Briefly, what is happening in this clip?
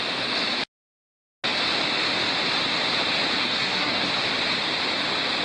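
Whitewater rapids rushing loudly over boulders, heard close up, a steady unbroken roar of water.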